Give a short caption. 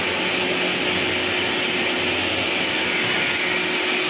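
Floating fish feed extruder running steadily while producing pellets: a constant machine noise with a steady low hum and tone from its electric motor and screw drive.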